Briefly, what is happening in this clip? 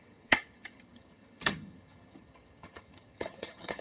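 Cardboard trading-card box being handled and opened by hand.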